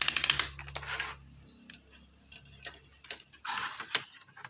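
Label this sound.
test leads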